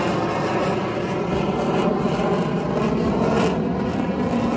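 Military fighter jet flying past overhead: loud, steady jet engine noise.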